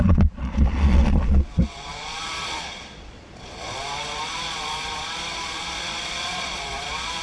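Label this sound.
chainsaw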